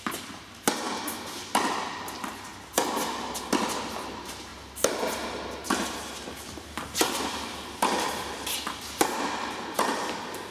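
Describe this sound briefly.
Tennis ball struck back and forth by racquets in a baseline rally, each hit a sharp pop with a bounce on the court between, echoing in an indoor tennis hall.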